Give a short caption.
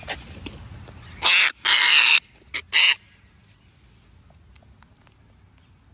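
Sulphur-crested cockatoos in a feeding flock giving harsh screeches.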